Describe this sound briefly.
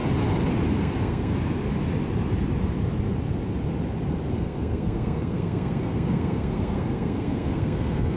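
Sea surf washing in and foaming around beach rocks and over sand, a steady rushing wash. Under it runs a heavy low rumble of wind buffeting the microphone.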